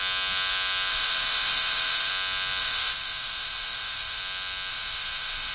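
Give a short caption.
A few clicks.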